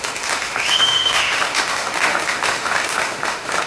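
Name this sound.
applause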